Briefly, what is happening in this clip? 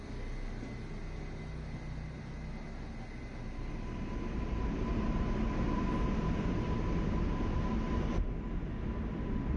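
New York City Subway R188 train moving along the platform.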